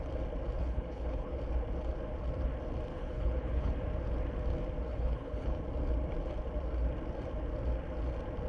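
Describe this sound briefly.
Steady wind rush and road rumble picked up by a bicycle-mounted Fly6 camera while riding at racing speed on asphalt. It is a constant low noise with no distinct events.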